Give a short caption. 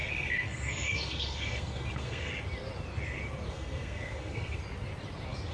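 Birds singing and calling by a river: short chirps and falling whistles.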